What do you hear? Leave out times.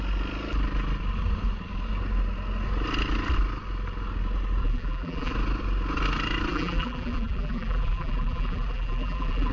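Dirt bike engine running at varying throttle over a rough sandy trail, under heavy wind rumble on the microphone. Scattered knocks and clatter from the bumps.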